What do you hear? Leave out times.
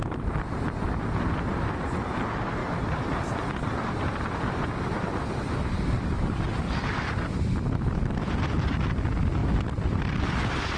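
Wind buffeting the microphone of a moving motorcycle, a steady loud rush with the bike's engine and road noise blended in underneath.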